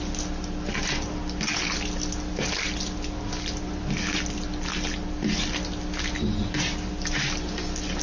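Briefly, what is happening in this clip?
Hands squeezing and kneading raw boneless chicken pieces in a wet marinade of lemon juice, ginger-garlic paste and spices: irregular soft squelches and squishes, with a couple of longer wet rubbing stretches.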